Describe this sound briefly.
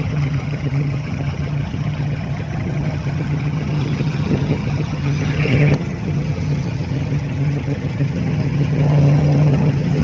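Suzuki Jimny 4x4's engine revving up and down repeatedly as it crawls through thick brush, with a few brief sharp noises over it.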